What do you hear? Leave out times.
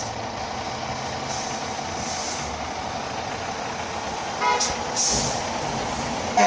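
FDNY fire engine's diesel running as it pulls out.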